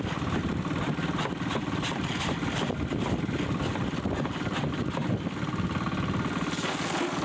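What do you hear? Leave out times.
Small boat engine running steadily and loudly, towing a cockle dredge through the water by rope.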